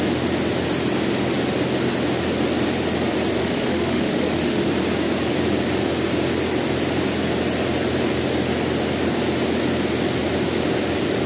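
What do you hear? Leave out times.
Steady machinery drone: a continuous low hum with a constant hiss above it, unchanging throughout.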